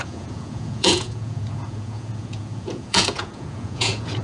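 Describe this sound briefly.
Flush-cut pliers snipping the over-long wire leads on an amplifier's eyelet board: about five sharp, separate snips at irregular intervals, over a faint steady low hum.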